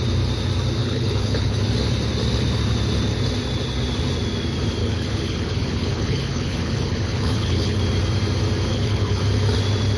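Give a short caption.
Pulling tractor engine running steadily without moving off.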